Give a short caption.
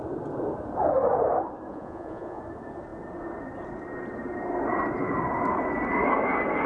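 Mitsubishi F-4EJ Phantom II's twin General Electric J79 turbojets approaching with a high whine.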